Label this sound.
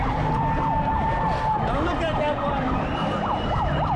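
siren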